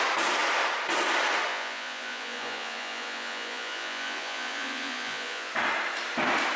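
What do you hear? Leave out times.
A filled dust bag and the metal drum, lid and hoses of a dust collector being handled, over a steady background hum.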